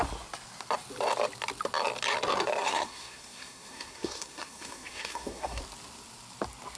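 Metal tongs clicking and scraping on a wire grill rack while butcher paper crinkles, as marinated beef strips are laid onto the grate over campfire coals. A thick run of crinkling and clatter fills the first half, then scattered single knocks.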